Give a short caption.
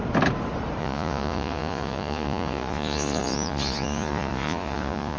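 Steady low background rumble.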